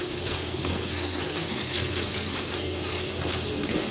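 Spatula stirring and scraping crumbly egg halwa around a metal pan, with a soft frying sizzle in the hot ghee as it is roasted on medium flame, the ghee now separating at the sides.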